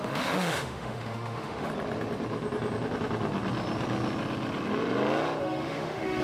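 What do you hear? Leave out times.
NASCAR stock cars' V8 engines being blipped and revved at low speed through a U-turn, the pitch rising and falling again and again, with one car following another.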